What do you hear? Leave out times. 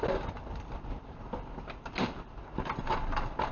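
Scattered light clicks and knocks of hands handling hoses, wiring and plastic parts on top of an engine, at uneven intervals.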